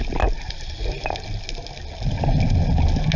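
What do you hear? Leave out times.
Underwater sound from a scuba diver's camera.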